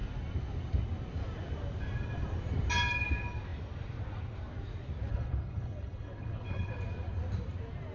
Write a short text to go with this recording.
a place in the center, open air bars, tourists, the tram station - trams passing by, city scapes international - social ambiences and topographic field recordings